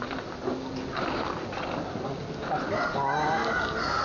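A rooster crowing faintly, one wavering call lasting about a second, near the end.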